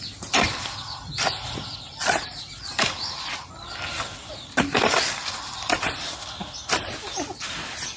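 Bamboo-handled hoe chopping and scraping through a heap of wet cement mortar on the ground, a short gritty stroke about every second, some strokes double.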